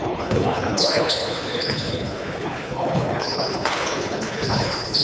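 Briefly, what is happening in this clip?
Basketball game sounds echoing in a gym: a ball bouncing repeatedly on the hardwood floor amid indistinct voices of players and spectators calling out.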